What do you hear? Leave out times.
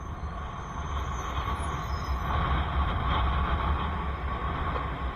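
Wind noise on a bicycle helmet camera's microphone while riding.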